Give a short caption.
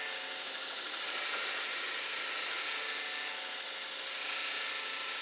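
Homemade belt grinder running with its belt tilted horizontal: a steady motor hum and belt hiss, with the grinding noise rising and falling a few times as a piece of metal is pressed against the abrasive belt.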